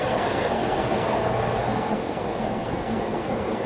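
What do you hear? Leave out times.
Water rushing steadily over a small rocky cascade into a garden stream, an even, loud rush that starts abruptly.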